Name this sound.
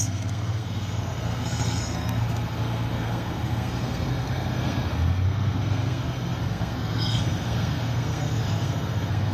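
truck engine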